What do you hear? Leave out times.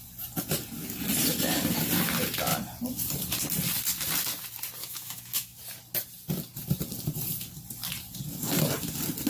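Packaging of a shipped reptile box being torn open and crinkled by hand.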